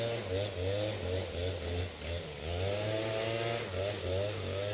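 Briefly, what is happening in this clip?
Two-stroke string trimmer running at high revs while cutting grass, its engine pitch dipping and picking up again several times as the line bites into the turf.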